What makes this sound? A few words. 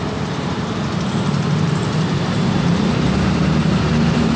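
vehicle engine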